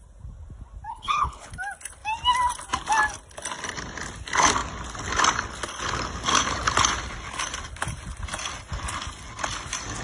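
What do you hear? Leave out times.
A child's small plastic three-wheeled kick scooter rolling and rattling over asphalt as it is pushed along, with a few short high gliding chirps or squeaks now and then.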